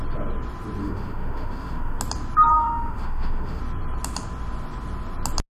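Four sharp computer mouse clicks about two seconds apart over faint room hum, with a short falling two-tone chime about two seconds in. The sound cuts out suddenly near the end.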